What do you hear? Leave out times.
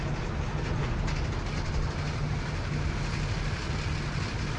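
Hay mow bale conveyor running, its chain rattling steadily along the steel track as it carries small square hay bales, under a constant hum.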